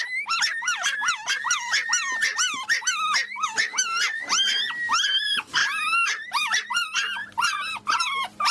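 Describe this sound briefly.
Month-old Biewer Yorkshire terrier puppies whimpering and squeaking: many short, high cries that rise and fall in pitch, one after another.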